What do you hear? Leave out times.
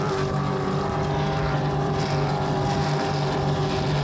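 Racing car engines at full throttle going around the circuit, several cars' engine notes overlapping in a loud, steady scream.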